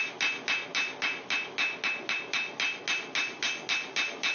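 Hand hammer striking a red-hot steel rod on an anvil in a steady rhythm, about four blows a second, each with a short metallic ring: the end is being flattened and flared out into a spoon bowl.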